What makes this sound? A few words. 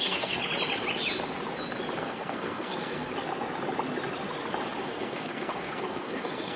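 stream and birds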